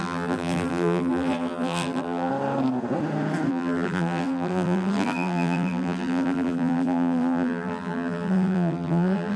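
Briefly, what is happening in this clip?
Rally car engines revving, their pitch rising and falling throughout.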